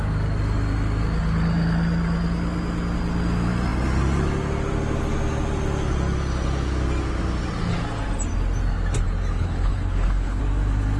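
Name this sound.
tractor engine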